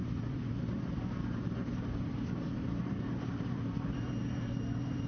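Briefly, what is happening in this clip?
Steady drone of pizza restaurant machinery, a loud low hum under a constant hiss.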